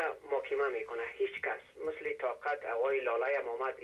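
A caller speaking Dari over a telephone line, one voice talking without pause, with the thin, narrow sound of a phone connection.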